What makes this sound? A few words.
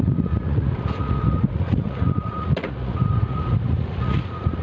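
reversing alarm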